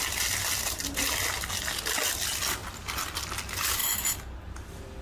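Clear plastic hardware bag crinkling and rustling as small screws are picked out of it, with a sharp little clink of metal about four seconds in.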